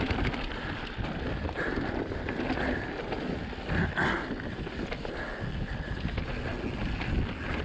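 Mountain bike descending a rocky scree trail at speed: tyres crunching over loose stones and the bike rattling and clattering over the bumps, with wind buffeting the microphone.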